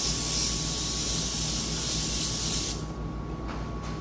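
Airbrush spraying a light dust coat of black paint: a steady hiss of air that cuts off suddenly about three seconds in.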